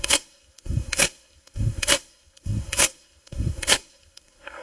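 Potato cannon shots: a low thud then a sharp crack, five times in a row about a second apart, with silence between.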